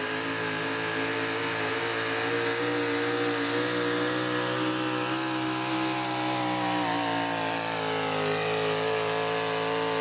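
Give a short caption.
A pulling vehicle's engine at full throttle during a hook, running at steady high revs.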